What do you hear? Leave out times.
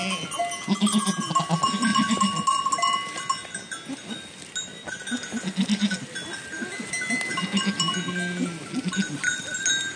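Flock of goats and sheep bleating, many short calls overlapping.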